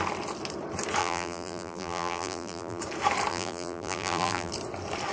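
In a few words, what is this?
dough mixing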